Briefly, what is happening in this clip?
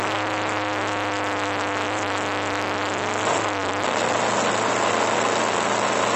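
Motorcycle engine running while riding, under heavy wind and road noise.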